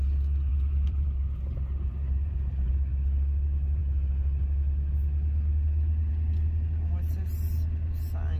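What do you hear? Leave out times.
Car interior noise while driving slowly on a paved road: a steady low rumble of engine and tyres that shifts in level a few times.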